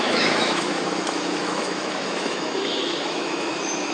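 Forest ambience: a steady hiss with a few faint, brief high chirps and small ticks.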